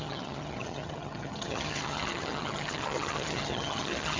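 Steady rush of moving river water with a hooked catfish splashing and thrashing at the surface beside the boat, and a short low thump near the end.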